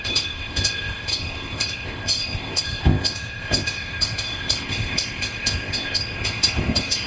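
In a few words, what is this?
level crossing bell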